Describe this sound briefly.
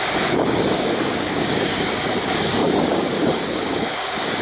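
Airbus A330-300 freighter's jet engines.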